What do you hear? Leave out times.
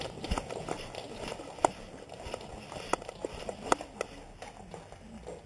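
A dog's claws clicking on a hardwood floor as it moves about, picked up by a camera strapped to the dog, with rustling between the clicks.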